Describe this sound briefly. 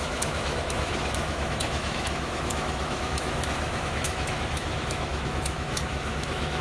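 Freight train of double-stack container cars rolling past behind diesel locomotives. A steady low rumble runs throughout, with frequent sharp clicks of steel wheels over the rail joints.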